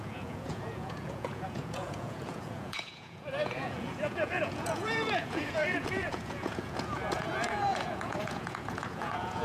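A metal baseball bat hits the ball with a single sharp ping a little under three seconds in. Spectators and teammates then shout and cheer, their voices getting louder toward the end.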